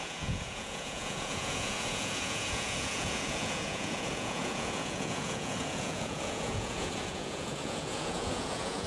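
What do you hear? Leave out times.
Small Category 1 ground fountain firework hissing steadily as it sprays sparks.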